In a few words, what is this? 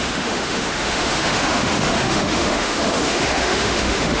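ocean waves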